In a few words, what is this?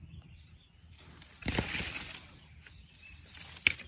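rustling leaves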